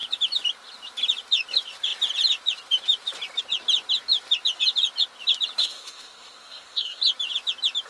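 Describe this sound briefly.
Young white meat-breed chickens peeping continuously: a rapid, overlapping stream of short, high chirps, each falling in pitch.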